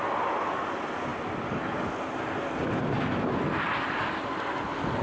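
Airbus A320neo's Pratt & Whitney geared-turbofan engines running with a steady jet hum as the airliner moves along the runway. Wind buffets the microphone, gustier in the second half.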